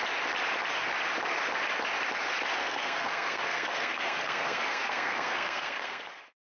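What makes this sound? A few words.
applause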